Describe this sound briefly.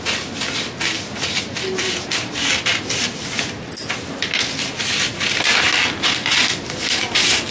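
Large black tailoring scissors cutting along a curved line through a paper pattern sheet.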